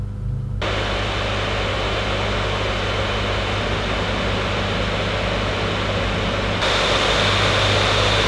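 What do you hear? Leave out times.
Acer Triton 500 gaming laptop's cooling fans.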